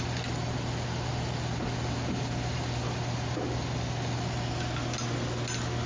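Eggplant strips frying in hot oil in a saucepan, a steady sizzle and bubbling over a constant low hum, with a few light clicks of a metal slotted spoon against the pan.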